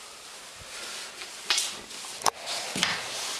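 Three sharp knocks or clicks over faint steady hiss, about one and a half, two and two and a half seconds in, the middle one loudest.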